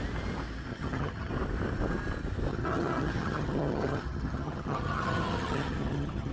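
Wind buffeting the microphone over the whine of an electric ducted-fan RC jet, which falls in pitch as it passes about four and a half seconds in. A brief pitched tone sounds about two and a half seconds in.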